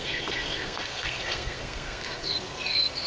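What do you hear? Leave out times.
Several birds chirping and singing in short rising and falling notes throughout, with scattered light clicks and knocks of PVC pipe fittings and a can being handled.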